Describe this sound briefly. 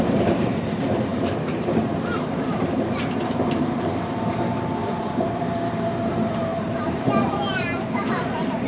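Sound inside the carriage of a Puyuma TEMU2000 tilting electric multiple unit running at speed: a steady rumble of wheels on rail with some clickety-clack and a faint steady whine.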